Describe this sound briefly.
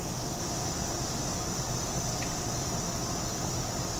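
Steady chorus of night insects, one constant high-pitched drone, over a low steady hum.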